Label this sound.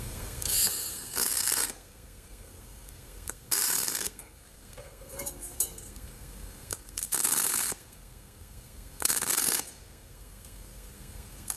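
welding arc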